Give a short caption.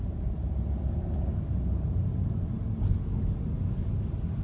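Car cabin noise while driving: a low engine and road rumble that grows steadily louder as the car gathers speed, with a few faint clicks.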